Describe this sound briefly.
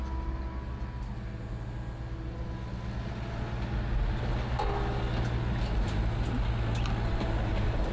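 Cat 307 mini excavator's diesel engine running steadily under hydraulic load as the bucket works soil.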